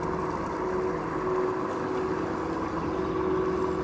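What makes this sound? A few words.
boat engine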